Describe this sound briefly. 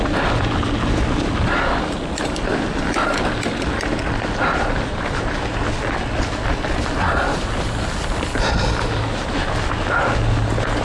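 Norco Sight A1 full-suspension mountain bike pedalled along a flat, dusty dirt trail: steady tyre noise on dirt with small clicks and rattles from the bike, and the rider breathing hard.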